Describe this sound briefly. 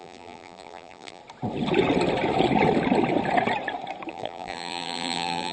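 Scuba regulator breathing underwater.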